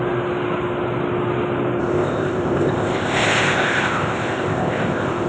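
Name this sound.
industrial machinery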